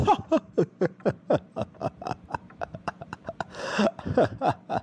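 A man laughing hard: a long run of quick ha-ha bursts, each falling in pitch, with a breathy, wheezing stretch about four seconds in.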